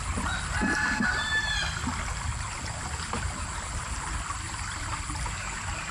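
A rooster crowing once, a single held call about a second in, over steady stream noise.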